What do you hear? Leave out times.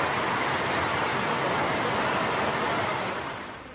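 Heavy rain pouring down, a dense, steady hiss.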